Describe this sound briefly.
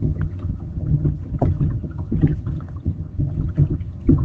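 Small waves lapping and slapping irregularly against a boat's hull, over a steady low wind rumble.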